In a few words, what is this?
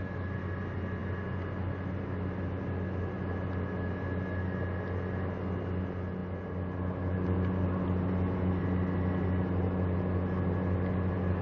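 ship engine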